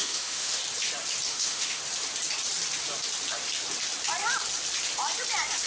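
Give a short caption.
Heavy rain falling steadily onto wet paving and puddles, a dense even hiss of countless drops with fine individual splats.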